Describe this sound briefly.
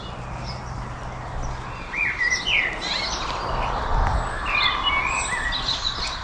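Songbirds chirping and singing, many short calls one after another, over a faint steady low hum.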